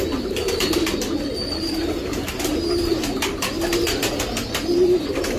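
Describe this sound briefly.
Domestic pigeons cooing repeatedly, several calls overlapping, with a few sharp clicks scattered through.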